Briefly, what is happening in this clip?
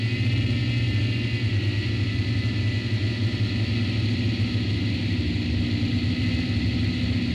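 Motors and propellers of a remote-controlled camera aircraft, heard from on board, buzzing steadily in flight with small shifts in pitch as it manoeuvres.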